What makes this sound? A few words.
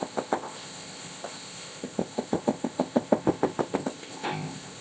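clicks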